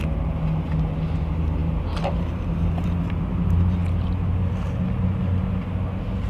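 A steady low engine-like hum over a rumbling background, with a few faint clicks.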